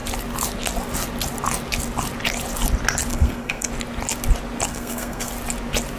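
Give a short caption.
Close-miked chewing of a crinkle-cut french fry: a quick, irregular run of small crunches and wet mouth clicks.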